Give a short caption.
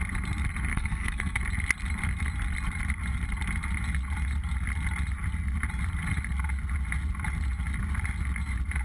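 Wind buffeting a mountain bike's action-camera microphone, over the rumble and rattle of the tyres rolling on a loose dirt trail, steady throughout with a few small knocks.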